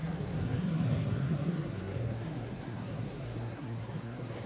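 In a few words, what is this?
motor hum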